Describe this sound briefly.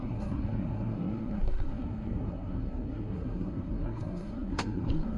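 Steady drone of a Peterbilt 389's diesel engine and road noise as the empty truck cruises down the highway.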